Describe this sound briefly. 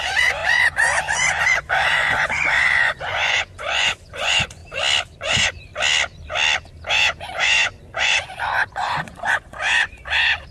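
Gull colony calling in a dense, continuous clamour.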